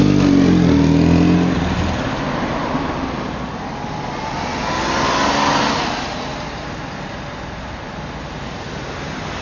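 BMW R1100S flat-twin boxer engine with a Stainless Tune aftermarket exhaust, loud as the bike pulls away, then fading quickly into the distance. Street traffic noise follows, swelling briefly about five or five and a half seconds in.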